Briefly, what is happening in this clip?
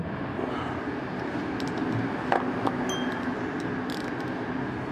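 Plastic engine cover of a Hyundai Santa Fe 2.2 D4EB diesel being pressed back onto its mounts.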